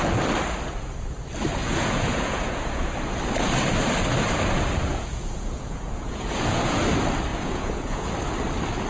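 Small waves washing up on a sandy beach, the surf swelling and fading every few seconds, with wind buffeting the microphone.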